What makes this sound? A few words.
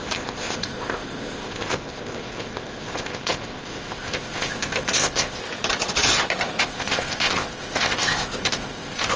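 handling noise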